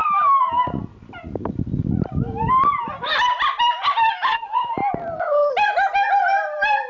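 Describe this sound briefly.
Two Italian greyhounds howling together, high wavering howls overlapping one another, each dog setting the other off. The howling comes in four bouts broken by short pauses.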